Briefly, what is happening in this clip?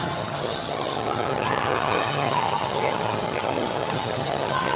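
Basketball game in a large, echoing gym: a ball bouncing as it is dribbled, shoes and footfalls on the hardwood, and indistinct voices from the court and benches.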